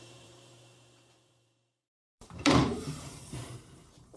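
Table saw running with its blade free of the wood, its hum fading out over about two seconds. After a short break comes a loud clunk, then lighter knocks and rattles of the saw's metal parts being handled.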